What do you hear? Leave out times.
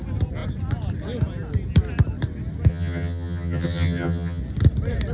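Beach volleyball play: sharp slaps of hands and forearms striking the ball, heard as many irregular impacts. Underneath is a steady hubbub of people talking and a low rumble.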